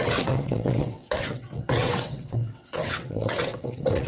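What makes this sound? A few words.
spatula stirring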